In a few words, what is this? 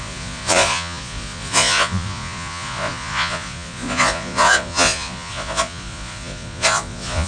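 wok stirring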